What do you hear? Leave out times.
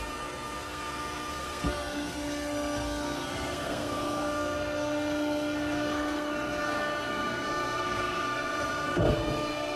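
Hydraulic clothes baler's pump unit running with a steady whine that shifts in pitch a few times.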